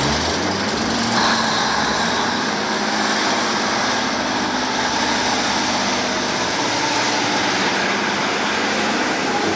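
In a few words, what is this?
diesel train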